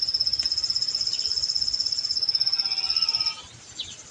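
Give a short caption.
An insect trilling.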